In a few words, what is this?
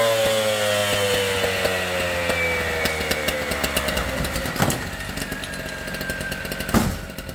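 rotary saw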